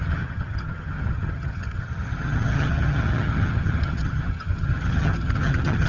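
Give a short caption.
Strong wind buffeting the microphone over the rush of water past a sailboat's hull as it heels under sail in about 20-knot winds.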